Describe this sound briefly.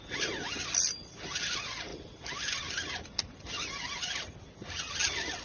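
Fishing reel being wound in short, irregular spurts, a raspy zipper-like whirr, as line is brought in after a bite.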